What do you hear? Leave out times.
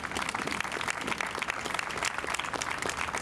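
A crowd applauding.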